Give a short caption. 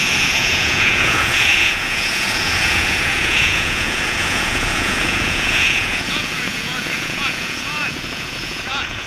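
Helicopter flying overhead, heard from a person hanging on a longline beneath it: a steady, loud rush of rotor and turbine noise mixed with wind buffeting the helmet-mounted microphone.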